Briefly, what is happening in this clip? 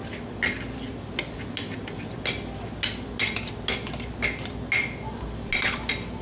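Metal spatulas clacking and scraping on a frozen cold-stone plate as ice cream is chopped and mixed.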